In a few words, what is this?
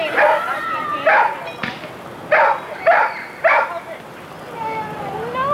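people's voices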